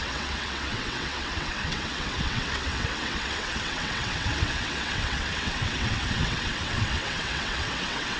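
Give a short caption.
River water rushing steadily over rocks, an even hiss with no change in level.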